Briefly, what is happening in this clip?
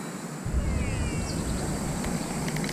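Distant animal calling.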